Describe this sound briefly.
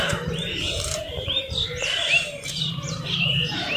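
Small birds chirping, many short high calls one after another, over a low steady hum.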